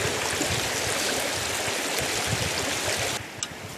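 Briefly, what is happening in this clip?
Shallow river riffle running steadily, water rushing over stones.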